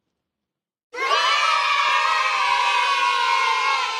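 A group of children cheering one long "yay", many voices together, starting suddenly about a second in after silence and falling slightly in pitch.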